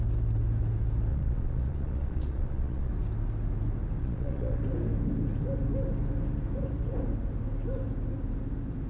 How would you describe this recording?
some water tube on the pathway